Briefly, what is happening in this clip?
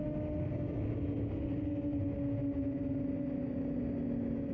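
Sport motorcycle engine running at road speed under heavy wind rush.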